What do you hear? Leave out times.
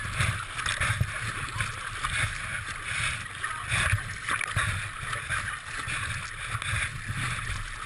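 Water sloshing and splashing around a body-worn camera as the wearer swims through the loch.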